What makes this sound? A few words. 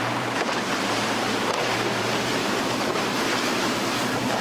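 motorboat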